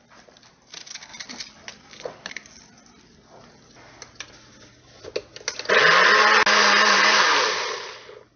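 Nutribullet blender motor running for about two and a half seconds, pureeing chunks of raw onion, then winding down. Before it, small clicks and knocks as onion pieces go into the plastic cup and the cup is fitted onto the base.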